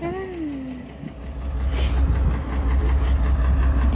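A mobile crane's engine running at idle: a low, evenly pulsing rumble that swells in about one and a half seconds in and holds steady.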